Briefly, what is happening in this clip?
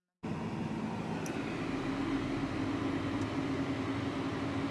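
Steady engine and road noise inside a moving car's cabin.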